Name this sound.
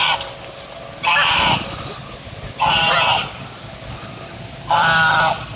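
goose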